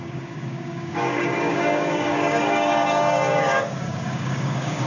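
Florida East Coast Railway diesel locomotive's multi-chime air horn blowing for a grade crossing. It sounds more faintly at first, then a loud sustained blast from about a second in cuts off abruptly about three and a half seconds in. Under it a steady low rumble of the approaching train.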